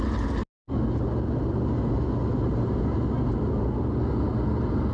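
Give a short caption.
Dirt late model race car V8 engines running steadily, loud and close, with no revving.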